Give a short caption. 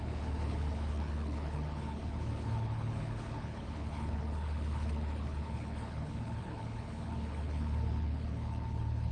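A small sightseeing boat's motor running steadily.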